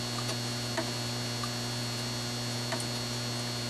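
Steady low electrical mains hum, with three faint clicks about a second in, at three seconds and near the end.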